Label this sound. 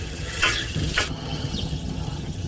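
knock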